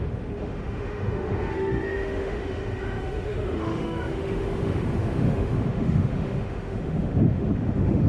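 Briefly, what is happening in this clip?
River cruise ship passing close by with its engines running.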